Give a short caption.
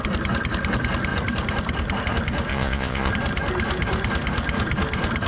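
Miniature steam traction engine running under way, its motion and exhaust beating at a fast, even rhythm.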